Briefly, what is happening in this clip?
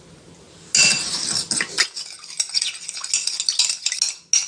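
Metal spoon stirring the sugar, salt and rice-vinegar seasoning in a small glass bowl, clinking against the glass.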